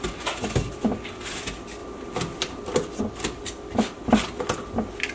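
Shaved ice being tipped from a metal hand ice shaver into a metal cone mold and pressed down by hand: a quick, irregular series of soft crunches and taps.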